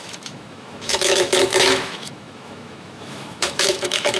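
Kitchen knife crunching and cracking through the shell of a whole roasted crayfish, in two spells of crackling: about a second in and again near the end.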